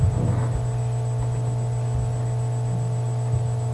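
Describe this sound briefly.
Steady low electrical mains hum from the sound system, with a few faint knocks.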